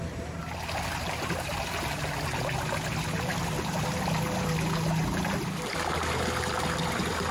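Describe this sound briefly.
Water rushing along a small stream after heavy rain.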